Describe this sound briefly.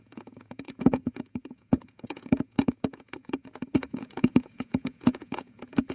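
Water drops falling fast and irregularly onto a water surface, a dense patter of small ticks and splashes.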